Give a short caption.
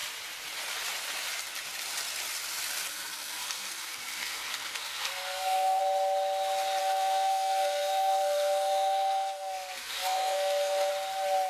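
Lionel postwar 675 toy steam locomotive running on tinplate track: a steady hissing running noise from its motor and wheels.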